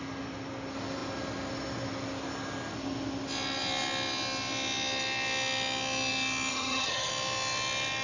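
Table saw with a dado blade running, then cutting a rabbet along the edge of a plywood panel from about three seconds in, the cut adding a loud, dense rasping over the saw's steady hum.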